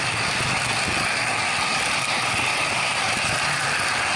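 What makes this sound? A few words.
toy train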